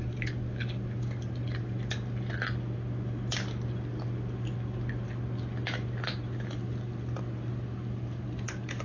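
Small Pomeranian–Chihuahua mix dog chewing dry kibble: irregular crisp crunches, a dozen or so, over a steady low hum.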